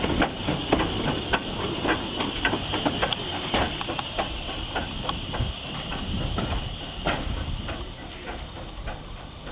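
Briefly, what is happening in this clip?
Small saddle-tank steam locomotive pulling away, its exhaust chuffing in quick, even beats over a hiss of steam, growing fainter as it moves off.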